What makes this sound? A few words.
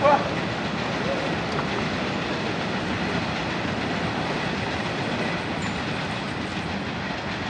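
train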